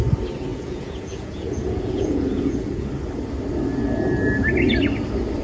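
Wild birds calling faintly over low wind rumble on the microphone, with a gust near the start. About four seconds in, one bird gives a held whistle that breaks into a quick chattering run, with small high chirps earlier.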